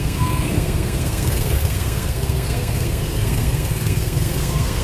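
Motor scooter, motorcycle and small pickup truck engines idling and creeping along in slow street traffic close by, a steady low engine rumble.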